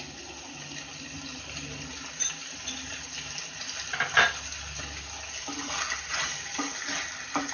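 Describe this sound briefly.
A spatula stirring and scraping chicken and masala around an aluminium pressure cooker in a quick, uneven run of strokes against the metal.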